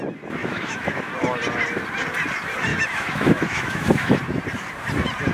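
A large mixed flock of barnacle, greylag and bean geese honking and yapping in a dense chorus as it takes flight, swelling about half a second in. A few low thumps stand out among the calls.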